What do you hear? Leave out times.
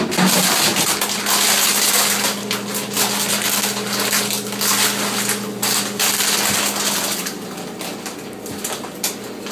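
Kitchen things handled by a toddler.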